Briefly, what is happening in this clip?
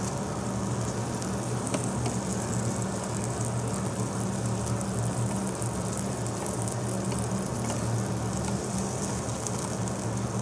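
Marinated duck meat sizzling steadily on a round tabletop barbecue grill, over a steady low hum. Scattered sharp clicks of metal tongs against the grill grate as the pieces are turned.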